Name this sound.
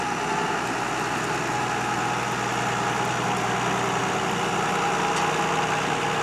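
tractor engine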